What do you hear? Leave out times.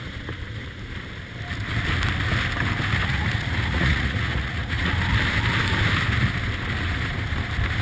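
Wind blasting the microphone and water rushing along the hull of a Beneteau 40.7 sailing yacht beating upwind through heavy seas, a steady rushing noise that swells and eases with the waves.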